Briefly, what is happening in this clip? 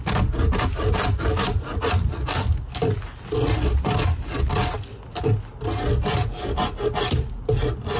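Repeated rough scraping strokes of a drawknife stripping bark from a log.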